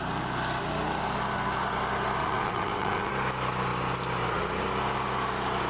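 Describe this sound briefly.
A BCS 749 walk-behind tractor's 13-horsepower single-cylinder Honda gas engine running under load, driving a Berta 26-inch flail mower that is chopping through dead cornstalks and cowpea vines. The engine runs steadily, with its pitch dipping briefly a few times.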